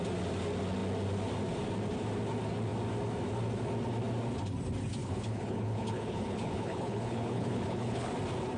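Calcutta electric tram running along street track, heard from the motorman's cab: a steady rumble and hum, with a few light clicks about halfway through.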